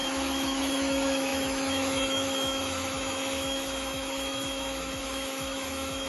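Countertop blender motor running at speed 3, puréeing tomatoes, onion, garlic and beef stock into a soup base: a steady high whine over a liquid whir.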